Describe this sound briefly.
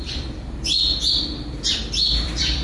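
Small songbirds chirping.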